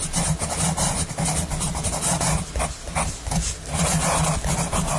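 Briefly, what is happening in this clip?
Colored pencil scratching on paper in rapid back-and-forth coloring strokes, faint and continuous.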